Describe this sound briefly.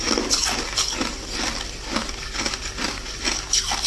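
Close-up crunching and chewing of powdery freezer frost ice in the mouth: irregular crisp crackles and squeaky crunches with each bite, all the way through.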